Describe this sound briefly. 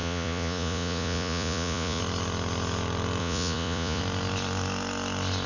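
Small engine of a brush cutter running steadily at working speed, with a couple of brief higher hisses.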